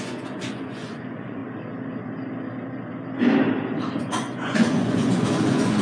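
Steady hum inside a Fujitec traction elevator cab travelling down. About halfway in, a louder uneven rustling noise joins it.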